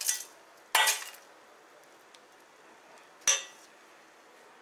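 The last ice cubes tipped from a ceramic mug clatter into a stainless-steel saucepan. Then come two sharp metallic clinks with a short ring, one about a second in and another about two and a half seconds later, as the saucepan of ice is moved.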